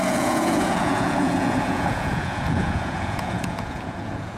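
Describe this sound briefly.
Built Boss 351 Cleveland V8 of a 1979 Ford Ranchero GT driving past.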